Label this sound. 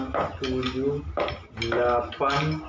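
metal tubes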